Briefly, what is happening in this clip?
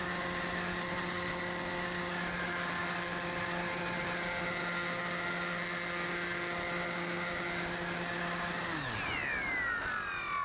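Radio-controlled model airplane's motor and propeller, heard from on board, running at a steady whine over a constant hiss.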